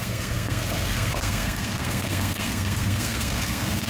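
Potatoes, cauliflower and green peppers sizzling in a little oil in a pot, a steady hiss. Several light clicks of a steel spoon scraping spice powder off a steel plate into the pot.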